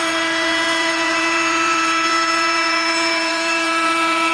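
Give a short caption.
DeWalt 20V XR cordless compact router running at full speed with a 1/4-inch roundover bit, cutting a rounded edge on a pine cabinet door. A steady high whine with small changes in level as the cut goes along the edge.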